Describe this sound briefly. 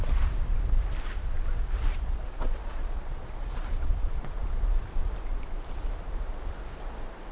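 Wind buffeting the microphone, a low rumble that gusts and eases.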